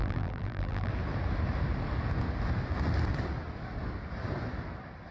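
A high-rise building collapsing in an implosion demolition: a loud, sustained low rumble that eases off over the last second or two.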